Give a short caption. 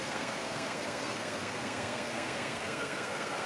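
Heavy rain falling steadily, a dense unbroken hiss.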